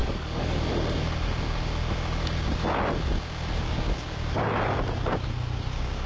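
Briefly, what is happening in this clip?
Motorcycle engine running steadily on the move, with wind buffeting the microphone.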